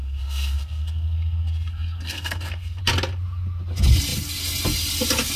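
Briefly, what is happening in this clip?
Kitchen tap running steadily, filling a cup with water.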